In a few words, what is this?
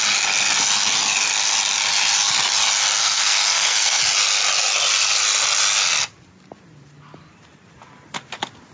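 hedge trimmer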